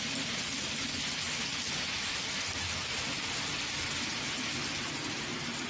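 Model trains running on the layout's track, a steady rolling hiss like rain with a faint low rumble underneath.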